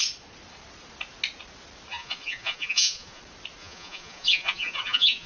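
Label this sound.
budgerigar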